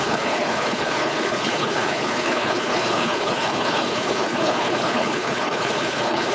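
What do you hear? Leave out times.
Ultralight aircraft engine and propeller running steadily in cruise, heard from inside the cockpit.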